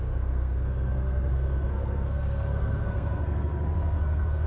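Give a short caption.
Semi-truck's diesel engine and road noise while driving along, heard from inside the cab: a steady low rumble with a faint, even hum above it.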